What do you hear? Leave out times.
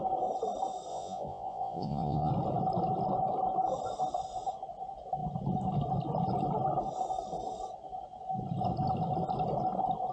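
Scuba diver breathing through a regulator underwater.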